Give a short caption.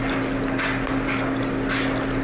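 Close-miked chewing of a mouthful of food, with soft wet mouth noises and a couple of sharp clicks, over a steady low hum.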